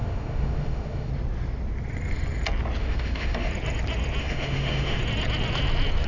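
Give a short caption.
Baitcasting fishing reel being worked.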